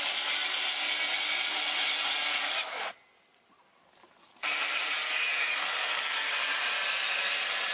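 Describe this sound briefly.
Stihl E 140 electric chainsaw cutting into a peeled round log, its motor pitch sagging and recovering slightly as the chain bites.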